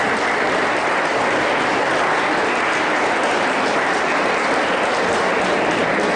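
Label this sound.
audience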